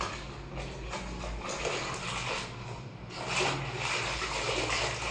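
Water sloshing and splashing in a plastic basin of soapy bath water as a hand swishes through it, in irregular strokes.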